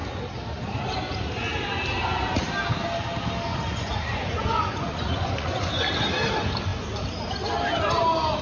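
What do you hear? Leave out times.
Echoing hubbub of an indoor volleyball gym: indistinct voices of players and spectators, short high squeaks of sneakers on the hardwood court, and a few sharp thuds of balls striking.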